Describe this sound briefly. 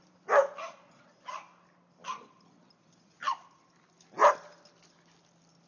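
Dogs play-barking.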